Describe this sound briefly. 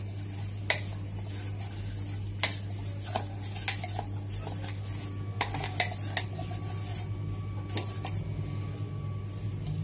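A steel spoon scraping and clinking against a stainless-steel mixer-grinder jar and steel plate as ground dry coconut is scooped out, with scattered sharp clinks over a steady low hum.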